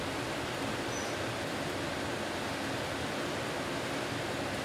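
Heavy rain pouring steadily onto trees, an even hiss that does not let up.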